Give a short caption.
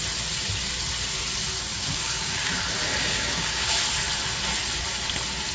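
Ribeye steaks sizzling steadily in melted butter and olive oil in a cast-iron skillet.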